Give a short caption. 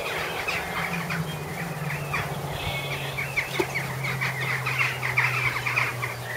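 Outdoor birdsong: many birds chirping and calling over and over.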